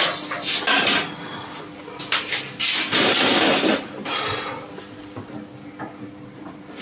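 Clattering and knocking of equipment being handled, in several short bursts, the loudest near the start and a longer stretch around the middle, over a faint steady hum.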